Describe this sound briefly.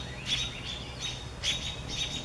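American robins giving many sharp, repeated alarm chirps while mobbing a perched great horned owl; such aggressive chirping is a good sign of a predator nearby.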